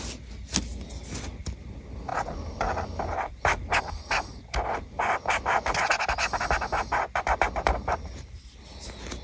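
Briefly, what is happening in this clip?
Felt-tip marker scribbling on paper through a paper stencil.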